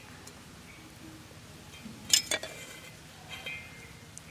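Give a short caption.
Scattered light clinks and taps on a stainless steel bowl as meat and bits of bone are pulled from a charred grilled chicken and dropped into it.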